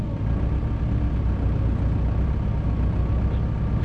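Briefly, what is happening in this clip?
A compact heavy-equipment engine runs steadily while a reversing alarm beeps in three spells.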